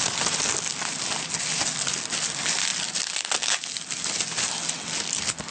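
Packaging wrap being crinkled and pulled open by hand: dense, continuous crinkling with many sharp crackles.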